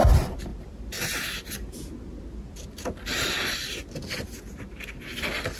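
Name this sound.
book pages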